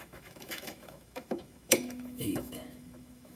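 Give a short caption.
Bernina computerized sewing machine.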